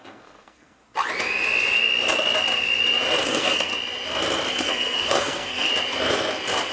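Electric hand mixer switched on about a second in, its pitch rising briefly as the motor spins up, then running steadily on low with a high whine, its beaters whipping boiled potatoes with butter and milk in a steel pot.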